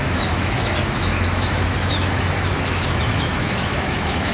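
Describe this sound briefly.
Scaly-breasted munia giving short, high chirping calls in scattered runs, over a steady high whine and a low background rumble.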